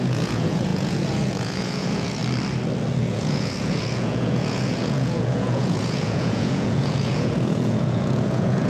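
Several 12-inch pit bike engines running hard together in a race, a steady loud buzz with no break, inside an arena.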